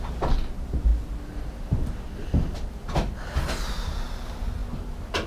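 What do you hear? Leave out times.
Handling noise.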